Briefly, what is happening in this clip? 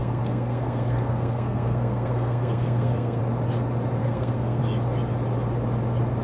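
High-speed rail station platform ambience: a steady low hum under a faint background wash, with indistinct voices and a few scattered clicks.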